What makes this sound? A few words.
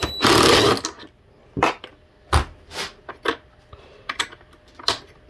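impact driver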